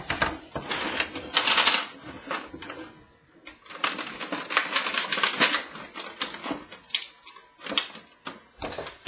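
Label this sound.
plastic toys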